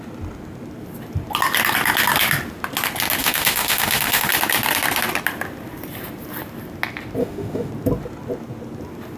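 Small dauber-topped bottle of Distress Stain shaken hard in two bursts, a fast rattling clatter, the second burst longer than the first. A few faint taps follow.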